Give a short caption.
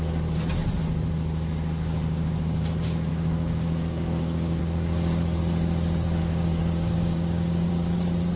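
A car being driven: a steady engine hum and road noise, with a few short clicks or knocks.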